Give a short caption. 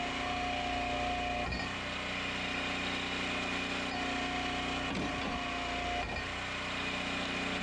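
Engine-driven hydraulic log splitter running steadily.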